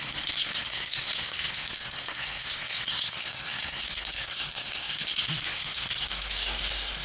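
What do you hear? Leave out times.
Whole fish frying in hot oil in a pan: a steady sizzle with dense, fine crackling.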